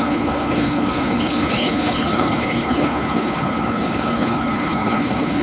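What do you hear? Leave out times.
Military helicopter overhead, a steady engine and rotor drone that does not rise or fall, with a few faint bird chirps.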